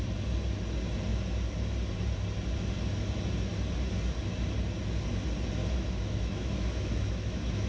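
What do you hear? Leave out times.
Jet aircraft in flight: a steady drone of engines and rushing air.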